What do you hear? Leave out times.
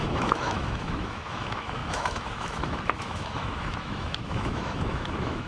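Wind rushing over the camera microphone on a fast mountain-bike descent, with tyres crunching over a rocky dirt trail and the bike rattling in many small clicks and knocks.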